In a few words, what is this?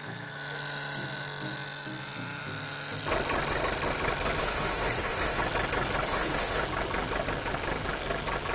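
tractor engine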